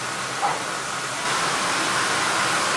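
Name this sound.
steam locomotive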